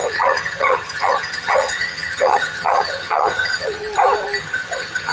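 A pack of hunting hounds barking and baying in a quick string of short, overlapping calls. About halfway through, one dog holds a longer drawn-out bay.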